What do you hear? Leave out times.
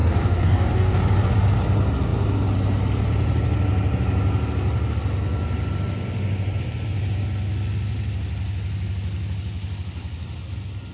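Level crossing bells ring steadily as Tasrail diesel locomotive 2051 approaches.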